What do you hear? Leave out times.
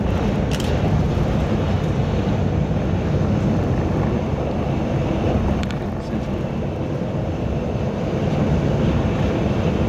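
Steady road and engine noise inside a vehicle cruising on an expressway, with tyre rumble dominating.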